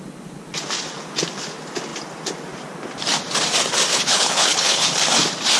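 Footsteps crunching through dry fallen leaves on a trail: a few scattered steps from about a second in, then steady, louder crunching from about three seconds in.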